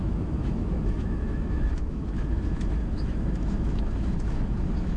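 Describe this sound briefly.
Airbus A319 airliner landing, heard from a cabin seat over the wing.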